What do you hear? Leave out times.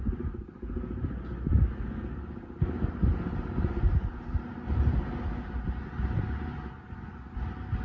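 Electric desk fan running.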